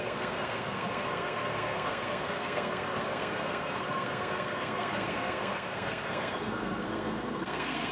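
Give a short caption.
Truck-mounted road-surfacing machine running steadily as it lays asphalt: a continuous engine rumble with a steady whine from its machinery on top.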